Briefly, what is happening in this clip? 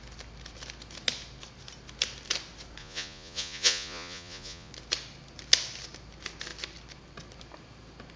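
Plastic Mirror Cube being turned by hand: irregular clicks and clacks of its layers twisting.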